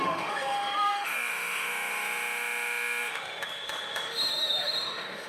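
Gym scoreboard buzzer sounding for about two seconds to stop a wrestling bout, followed by two shorter, higher-pitched steady tones, over crowd noise and voices.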